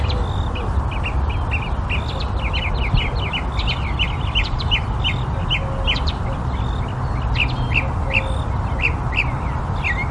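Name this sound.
bird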